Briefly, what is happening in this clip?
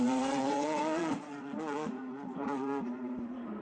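Rally cars at full speed on a tarmac stage, engines revving high and dropping back through quick gear changes as each car passes, several times over with abrupt breaks between passes. The first is a Porsche 911 GT3 rally car with its flat-six engine.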